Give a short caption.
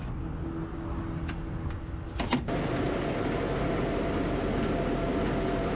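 Belt-conveyor cattle feeder over a feed bunk starting up and running.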